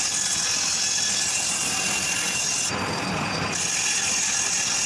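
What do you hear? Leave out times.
Motor-driven wood lathe running while a hand chisel cuts into a spinning log, a loud steady hiss of wood being shaved over the hum of the motor.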